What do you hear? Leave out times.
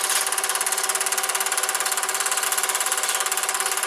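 Cine film projector running.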